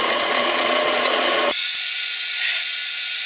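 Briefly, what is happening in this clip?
Harbor Freight 7x10 mini lathe running with a steady motor and gear whine while its tool cuts a chamfer on a metal part.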